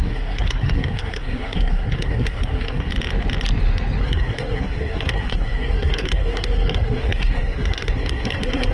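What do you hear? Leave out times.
Wind rushing over the bike-mounted camera's microphone and tyre noise on the asphalt as a road bike coasts downhill at speed.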